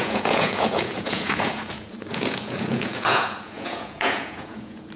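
Serrated bread knife sawing through the hard crust of a sourdough loaf, the crust crackling and crunching with each stroke. The strokes come thick and fast for the first two seconds, then slow, with a couple of sharp clicks near the end.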